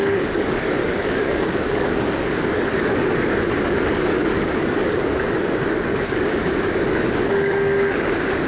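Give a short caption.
Low, steady background hiss from an open microphone.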